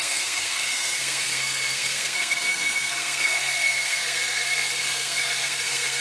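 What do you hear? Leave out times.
Belt grinder running with a steady high whine over a grinding hiss as a steel blade is held against the belt.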